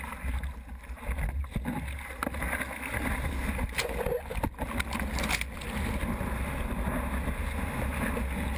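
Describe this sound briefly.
Whitewater rushing and splashing over a surfboard-mounted camera as the board rides a small breaking wave.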